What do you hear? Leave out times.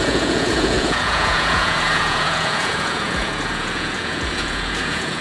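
Riding lawn mower engine running steadily as the mower drives over grass.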